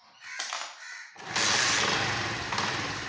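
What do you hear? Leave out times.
Honda CD 70 motorcycle's small single-cylinder four-stroke engine starting.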